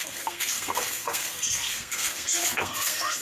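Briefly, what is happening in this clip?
A flock of domestic chickens, hens and roosters, clucking and calling.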